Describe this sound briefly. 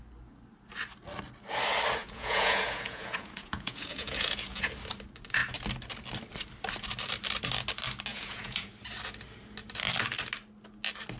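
Cardboard box and plastic blister packaging handled and pulled open by hand: repeated rustling and scraping of card and plastic, with sharp clicks and snaps.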